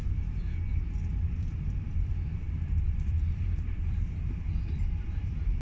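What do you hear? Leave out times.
Steady low rumble of wheels on rail heard inside a Class 390 Pendolino electric train running at speed.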